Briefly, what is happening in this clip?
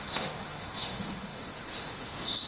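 Small songbirds singing in short chirping phrases over faint outdoor background noise.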